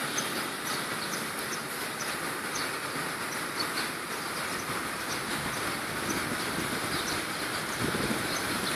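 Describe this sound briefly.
Steady wash of street traffic noise.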